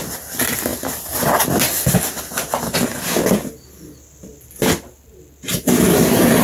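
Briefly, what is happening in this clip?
Knife blade scraping along and slitting the packing tape on a cardboard box, with crackling of tape and cardboard.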